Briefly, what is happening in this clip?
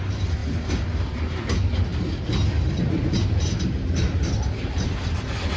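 Loaded coal train's cars rolling slowly past over street trackage: a steady low rumble with wheels clicking and clanking over rail joints.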